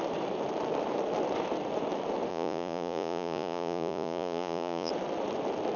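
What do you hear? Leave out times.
Steady, even rushing noise.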